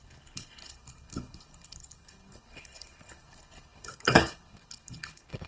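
Silicone pastry brush dabbing a wet mustard marinade onto raw chicken skin in a ceramic baking dish: faint wet smacks and small clicks. One sharp knock about four seconds in, as the brush is reloaded in the glass bowl of marinade.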